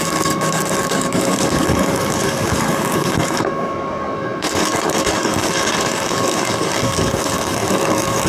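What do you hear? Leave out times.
Stick-welding arc from a CLIF ARC200 DC inverter arc welder running at about 150 amps, crackling and sizzling steadily over a faint steady hum.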